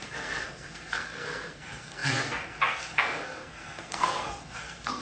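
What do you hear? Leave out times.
A man breathing hard during a strenuous floor exercise.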